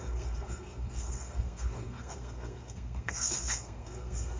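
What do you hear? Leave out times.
Wooden spoon stirring barbecue sauce in a saucepan: faint, intermittent scraping and swishing strokes against the pot.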